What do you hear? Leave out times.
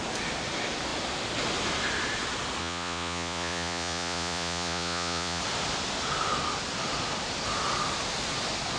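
Steady rushing of the large Bairadi waterfall heard through the forest.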